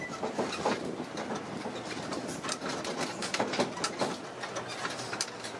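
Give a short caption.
Tourist mini road train on the move, heard from its open carriage.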